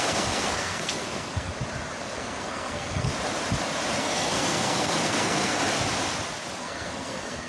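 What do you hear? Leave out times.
Sea surf washing up the beach, rising and falling in slow swells, with wind buffeting the microphone.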